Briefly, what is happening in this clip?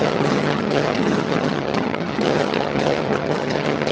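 Many fireworks and firecrackers going off at once over a city, heard as a dense, unbroken crackle of countless bangs with no pause.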